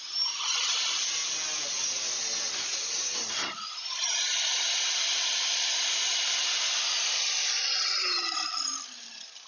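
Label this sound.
grinder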